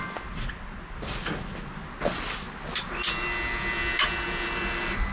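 A click, then a faint steady whir for about two seconds that stops, followed by another click. This is the Harley-Davidson Street Bob 114's fuel pump priming as the ignition is switched on, before the engine is started.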